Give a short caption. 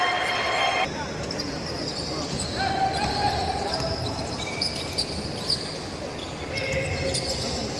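A basketball bouncing on a hardwood court during live play, with players' and spectators' voices echoing in a large gym.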